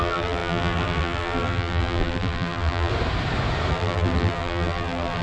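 Steady low rumble of a vehicle's engine running, with wind noise on the microphone.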